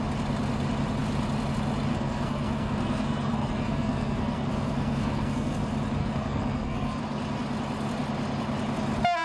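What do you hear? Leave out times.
Diesel locomotive engine running with a steady low hum.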